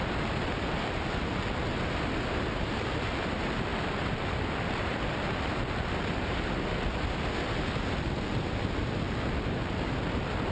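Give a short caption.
Steady, loud rush of airflow buffeting a camera microphone mounted on a hang glider's wing in flight.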